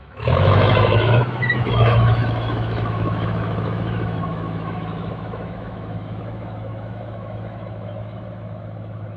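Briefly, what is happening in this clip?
Sonalika tractor's diesel engine running under load as it hauls a loaded brick trailer through deep mud and water.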